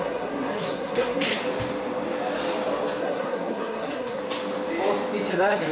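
A man speaking quietly in accented English while treating a patient, over a steady hum.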